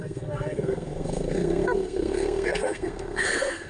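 A motorcycle engine running, its pitch rising a little and then easing off.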